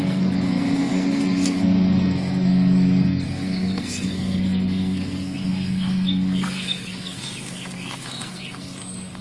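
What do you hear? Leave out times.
Gasoline lawn mower engine running steadily.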